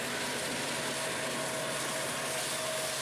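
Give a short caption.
Union Pacific freight train rolling past at close range: a steady, loud rush of steel wheels on the rails under covered hoppers and boxcars.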